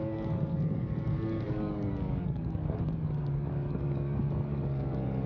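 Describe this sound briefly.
Yamaha R1's inline-four engine at racing revs.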